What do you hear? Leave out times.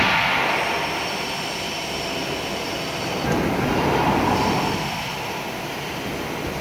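YFB-DY300 valve test bench running during a high-pressure water test: a steady mechanical noise with hissing and whistling that swells and fades several times.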